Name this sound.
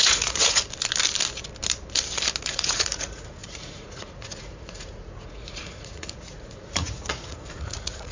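foil wrapper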